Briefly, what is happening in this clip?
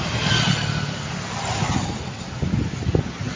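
Road traffic passing close by: motorcycles, cars and trucks going by one after another over a steady engine hum.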